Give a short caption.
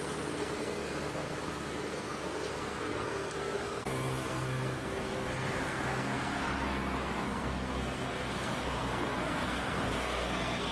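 Tour buses driving past one after another, their diesel engines running, with the sound changing abruptly several times as each passing is cut to the next.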